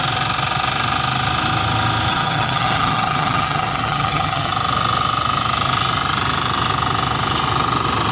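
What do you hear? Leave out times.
Portable rice thresher running steadily, driven by a small single-cylinder diesel engine, with a fast even chugging under a steady whine from the spinning drum.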